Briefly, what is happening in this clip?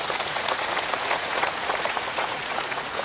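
Audience applause.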